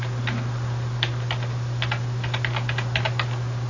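Typing on a computer keyboard: about ten quick, irregularly spaced key clicks as one word is typed letter by letter, over a steady low hum.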